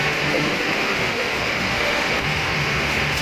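Steady whooshing room noise with a faint low hum throughout, like an air conditioner or fan running.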